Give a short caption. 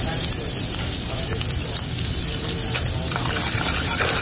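Shrimp frying in butter in a sauté pan on a gas burner, a steady sizzle.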